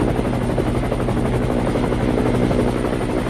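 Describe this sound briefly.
Helicopter running: a steady, rapid rotor-blade chop with a thin, high steady whine above it.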